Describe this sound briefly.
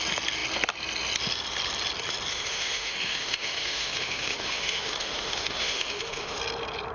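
A toy car's small wheels rolling and rattling over rough forest ground as it is pushed by hand.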